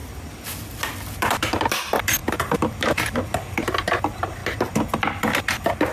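Quick, irregular clicks and clatter of wires and plastic connectors being handled on a wooden workbench, several a second, over a steady low hum.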